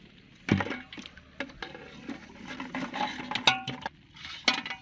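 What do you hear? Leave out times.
Plastic bottles and wet fish handled in an aluminium pot: irregular knocks, clinks and rattles against the metal, with some water sloshing.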